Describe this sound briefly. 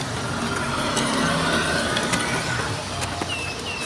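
A motor vehicle engine running steadily, under a few sharp clicks as the plastic casing and circuit board of a CD/cassette boombox are handled.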